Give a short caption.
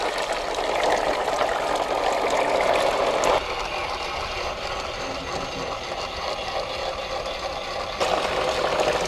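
Water churning and splashing from the small propellers of a homemade remote-control river-cleaning boat. The sound is steady and changes level abruptly a few times.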